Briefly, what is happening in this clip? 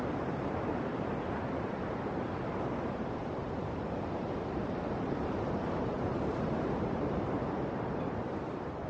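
Ocean surf breaking on a beach.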